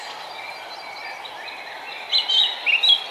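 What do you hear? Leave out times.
Songbirds singing.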